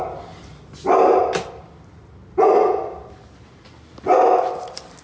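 A dog barking repeatedly, one loud bark about every one and a half seconds, each trailing off.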